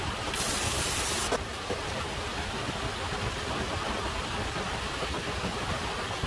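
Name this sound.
welder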